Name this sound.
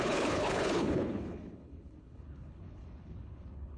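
machine gun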